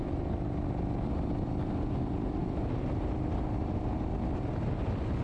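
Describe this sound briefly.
1972 Harley-Davidson FX Shovelhead's air-cooled V-twin engine running steadily under way at road speed, with a few small shifts in pitch.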